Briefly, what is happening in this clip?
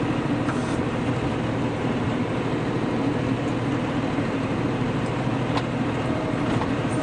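John Deere 5075E tractor's diesel engine running steadily under load while its front loader digs and dumps dirt.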